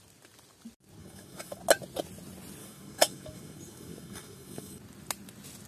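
A few sharp clicks and knocks, the loudest about two seconds in and again just over a second later, over a steady low background noise that rises after a brief cut about a second in.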